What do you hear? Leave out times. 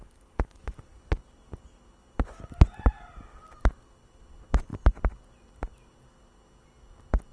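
Irregular clicks and taps, a finger tapping a phone touchscreen.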